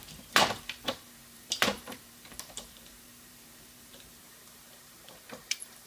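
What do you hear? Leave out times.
Metal lever door handle rattling and clicking as a cat paws and pulls at it.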